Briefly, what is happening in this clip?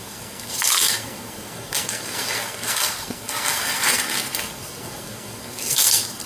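Rice pasta being stirred in a pot of boiling water: irregular scraping and splashing bursts.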